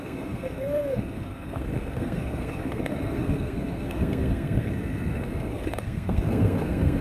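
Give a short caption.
Mountain bike rolling fast down a dirt singletrack: tyres rumbling over the dirt and the bike rattling over bumps, with wind on the microphone.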